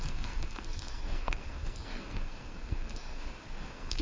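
A few faint, short computer mouse clicks at irregular intervals over low room hum.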